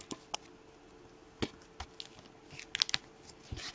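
Clear hard plastic trading-card holders clicking and tapping as they are handled, a few sharp clicks scattered through, a quick run of them about three seconds in, and a short rustle near the end.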